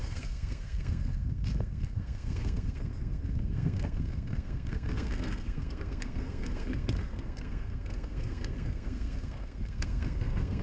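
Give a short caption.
Wind buffeting the camera microphone as a Norco Range mountain bike rolls fast down a dirt singletrack, with irregular clicks and knocks from the bike jolting over the trail.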